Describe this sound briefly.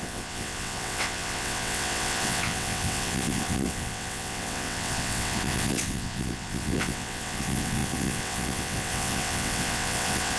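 Engine running steadily to power hydraulic pipe-bursting equipment, its low rumble swelling and easing irregularly as the load changes, with a faint steady whine.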